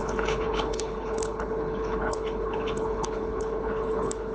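Fingernails picking and scratching at the clear plastic shrink-wrap seal around a body scrub container's lid, making scattered small clicks and crinkles over a steady faint hum.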